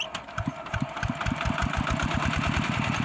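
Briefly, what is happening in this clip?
Single-cylinder diesel engine of a two-wheel walking tractor starting up.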